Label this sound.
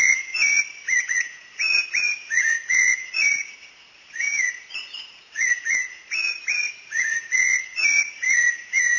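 thrush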